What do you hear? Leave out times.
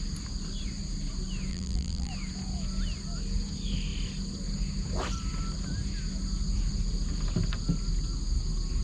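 Steady chorus of crickets, several high even tones held throughout, over a low rumble, with scattered clicks and knocks.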